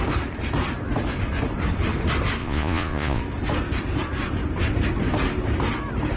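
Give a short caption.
A long train of BCNHL covered freight wagons rolling past close by, wheels and bogies clattering on the rails in a steady run of rapid clicks and rumble.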